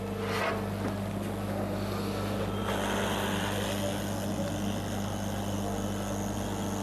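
Hot-air rework station blowing over a TV panel's source board to heat and desolder a diode for replacement: a steady hum with a rushing hiss of air that grows louder about three seconds in.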